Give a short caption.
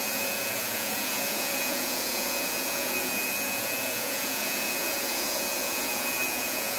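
Hoover SmartWash Pet carpet cleaner running steadily, a constant rush of suction with a steady high whine from its motor.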